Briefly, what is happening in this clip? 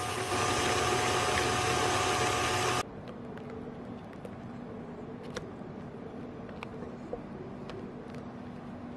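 KitchenAid tilt-head stand mixer's motor running steadily with a whine as its beater works cream cheese frosting in the steel bowl.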